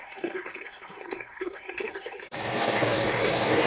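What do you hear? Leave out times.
Water cascading over stones.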